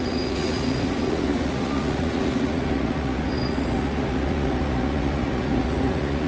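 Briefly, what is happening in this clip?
Hyundai Wia L300MSC CNC turning center powered up and running: a steady machine hum made of several held tones.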